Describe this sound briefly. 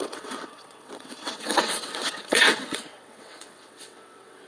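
Handling noise from the recording phone being moved and set up: scattered knocks, taps and rustles.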